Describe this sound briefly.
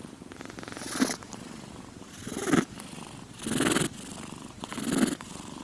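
Kitten purring softly close up.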